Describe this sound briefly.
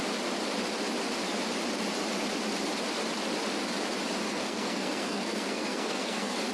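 Small waterfall cascading over rocks into a river pool: a steady, even rush of water.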